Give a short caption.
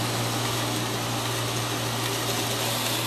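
A 2x72 knife-making belt grinder running at slow speed in reverse: a steady motor hum under the hiss of the abrasive belt over its wheels.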